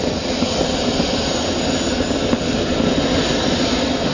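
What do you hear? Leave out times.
Model jet's kerosene gas turbine running on the ground with a steady high whine.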